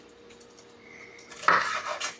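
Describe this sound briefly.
Chef's knife cutting through partly frozen chicken breast and striking a wooden cutting board.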